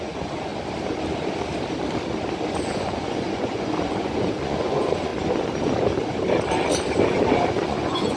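Austal 47.5 m high-speed catamaran ferry's engines and waterjets running steadily, churning the water at the stern while it holds against the berth.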